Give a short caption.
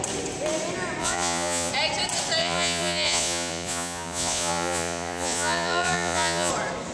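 Repeated slaps and thuds on a wooden gym floor from long jump ropes being turned and children jumping, with children's voices ringing in the large hall.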